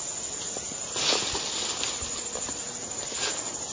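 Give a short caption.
Crickets chirping in a steady, dense, high-pitched trill, with a few faint rustles.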